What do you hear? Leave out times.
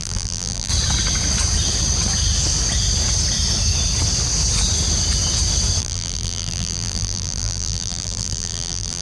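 Insect chorus: a steady high-pitched drone that does not let up, over a low steady rumble.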